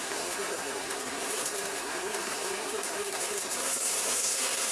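Eggplant slices frying in oil in a pan, a soft, even sizzle, with a steady hum underneath.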